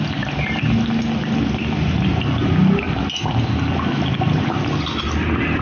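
Besan-battered bottle-gourd slices sizzling in hot oil in an iron kadhai: a steady frying hiss as more pakoras are dropped in.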